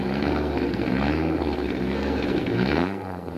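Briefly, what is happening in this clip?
Lancia Delta Integrale rally car's engine revving in repeated blips while it waits at the stage start.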